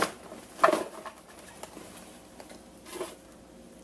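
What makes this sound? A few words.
cans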